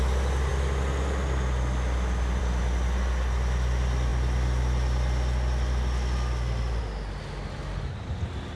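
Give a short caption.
Caterpillar 772 rigid dump truck's diesel engine running steadily.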